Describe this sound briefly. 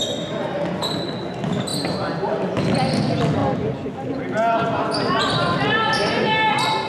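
Sounds of a basketball game echoing in a gym: a ball bouncing on the hardwood floor, sneakers squeaking, and players and spectators shouting.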